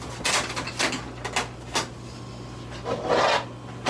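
Makeup products and their packaging being handled and put down: several short rubs and scrapes about half a second apart, then a longer rasp a little past three seconds in.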